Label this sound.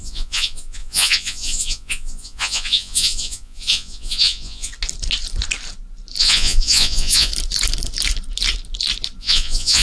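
hand rubbing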